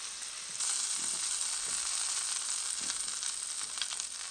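Pork fillets sizzling in hot oil in a frying pan, the sizzle getting louder about a second in. A few light clicks of metal tongs lifting the seared fillets out of the pan.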